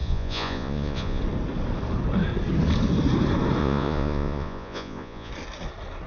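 Surf washing up over a shingle beach, mixed with wind buffeting the microphone. The rush cuts off suddenly about six seconds in, leaving a lower wind rumble.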